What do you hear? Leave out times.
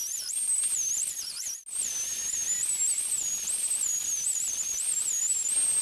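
Angle grinder fitted with a buffing pad polishing an aluminium Yamaha RX100 engine case cover: a high motor whine that wavers as the pad is pressed against the metal.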